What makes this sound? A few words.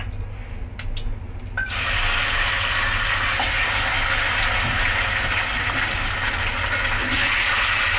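frying meat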